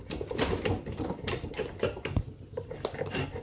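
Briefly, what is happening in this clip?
Drawknife shaving a wooden handle blank clamped in a vise: a run of short, rasping scrapes as the blade pulls thin shavings off the wood.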